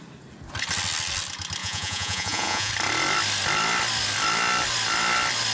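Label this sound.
motorcycle engine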